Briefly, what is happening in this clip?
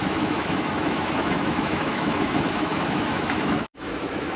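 Steady rush of water from the wooden flume of a water-powered sawmill falling onto its water wheel.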